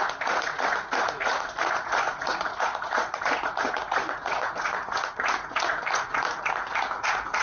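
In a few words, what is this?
applause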